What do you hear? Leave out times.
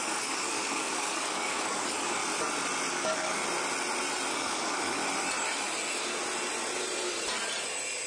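DeWalt abrasive chop saw cutting through square steel tube: a steady, loud grinding of the spinning cut-off disc biting into the metal.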